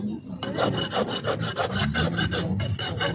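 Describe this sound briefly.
A farrier's steel hoof rasp being drawn back and forth across a horse's hoof wall, a rapid run of rough scraping strokes that stops briefly a few times before starting again.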